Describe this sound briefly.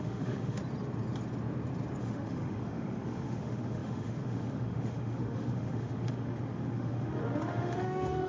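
Steady cabin noise inside an Airbus A330-300 airliner on approach: a low, even engine hum under airflow rush.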